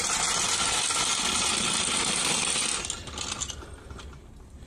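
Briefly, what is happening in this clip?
Metal floor jack being dragged out from under a car.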